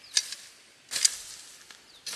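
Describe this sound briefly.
Weed stems snapping and rustling as they are pulled up by hand.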